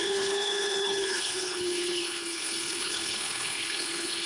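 Electric drill running steadily at speed while boring a hole. Its whine sags slightly in pitch about one and a half seconds in as the bit takes the load.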